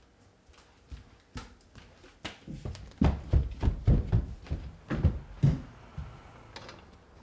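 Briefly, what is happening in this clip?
Footsteps and door thumps.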